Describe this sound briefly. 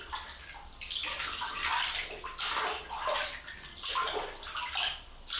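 Bathwater splashing and sloshing in a tub as a hand scoops and pours water over a wet cat, rinsing shampoo out of its fur.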